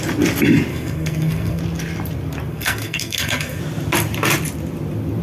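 Clear plastic tackle box of fishing lures being handled and opened: scattered sharp clicks and clatters of the hard plastic box and the lures and hooks inside, in small clusters about half a second, three seconds and four seconds in.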